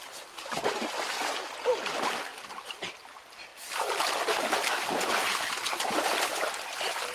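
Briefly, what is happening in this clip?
Water splashing as a person thrashes about and ducks under in a shallow river, in loud spells with quieter moments between.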